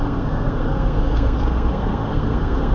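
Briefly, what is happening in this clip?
Mercedes-Benz Citaro G C2 articulated city bus under way between stops, heard from inside the passenger cabin.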